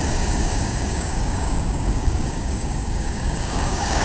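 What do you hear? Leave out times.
Mediterranean Sea waves washing on the shore.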